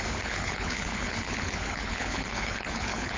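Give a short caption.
Steady rain falling on a lake surface: an even hiss made of many small drop ticks.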